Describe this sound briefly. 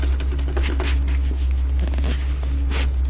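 A cardboard slipcase being handled and opened.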